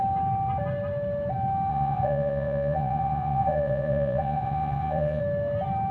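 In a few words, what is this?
level crossing alarm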